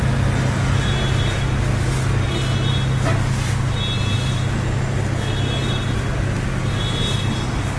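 Steady low hum of supermarket chest-freezer refrigeration, with faint high-pitched tones recurring every second or so.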